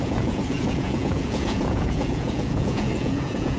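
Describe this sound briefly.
Train of ore wagons rolling past close by: a steady rumble and rattle of wheels and bogies on the rail, with a few sharp clacks.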